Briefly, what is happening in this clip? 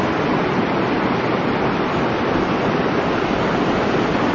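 Swollen mountain river rushing over rocks in whitewater: a steady, even rush of water from a river running high and raging after fresh snow.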